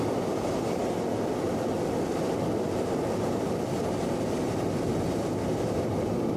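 Hot-air balloon's propane burner firing in one long, steady, loud rushing blast.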